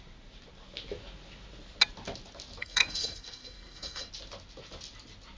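Two puppies, a Yorkshire terrier and a larger brown pup, playing: paws pattering and claws clicking on the wooden floor and rug as they scuffle, with two sharp clicks a little after one and a half and two and a half seconds in.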